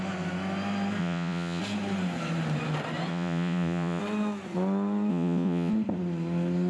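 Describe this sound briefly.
Opel Adam rally car's engine revving hard on the stage, its pitch climbing through each gear and dropping again on shifts and braking, many times over.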